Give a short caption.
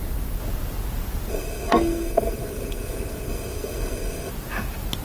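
Handling noise from fitting a clear plastic cover on an ABS ring over a small oscilloscope's tube and working a hand near it.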